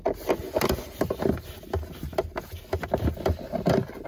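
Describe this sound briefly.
A screwdriver working screws out of a VW T5 Transporter's plastic glove box and dash trim, with scattered small clicks, scrapes and metallic rattles and short quiet gaps between them.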